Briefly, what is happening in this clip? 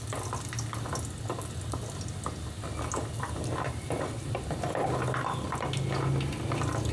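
Wariyan (sun-dried lentil dumplings) frying in hot ghee in an aluminium pot, sizzling while a wooden spatula stirs them, with irregular scrapes and knocks against the pot. A low hum runs underneath.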